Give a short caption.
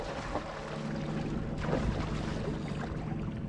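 Boat motor idling with a steady low hum over a hiss of water and wind.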